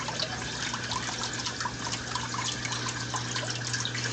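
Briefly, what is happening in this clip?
Top-loading washing machine filling with water: a steady trickle of water into the tub over a steady low hum, with small crackles.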